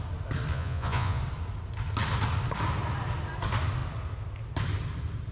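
A volleyball game on a hardwood gym floor: several sharp slaps of the ball being played and landing, echoing in the hall, with short high squeaks of sneakers on the floor. A steady low rumble runs underneath.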